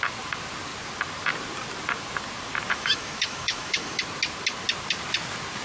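Short sharp animal clicks or chirps over a faint hiss: a few scattered ones at first, then about halfway through a quick, regular run of about nine louder, higher notes, about four a second.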